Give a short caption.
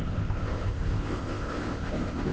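Bus on a highway: the engine runs with a steady low rumble under tyre and wind noise.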